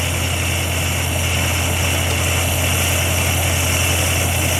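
Instant Pot electric pressure cooker hissing steadily as steam escapes past the float valve while the pot builds pressure, before the valve rises and seals.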